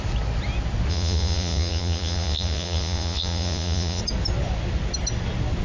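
Caged songbirds chirping: scattered short, high chirps and quick rising calls, a few every second, over a steady low rumble.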